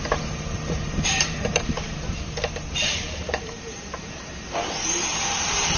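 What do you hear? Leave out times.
Metal hand tools clink against a truck gearbox casing over a low steady hum.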